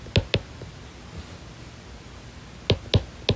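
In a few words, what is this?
clicks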